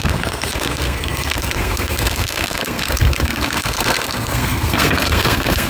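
Plastic snack bags crinkling and crackling as they are handled and shifted around in a shopping cart, with many quick sharp crackles over a low rumble.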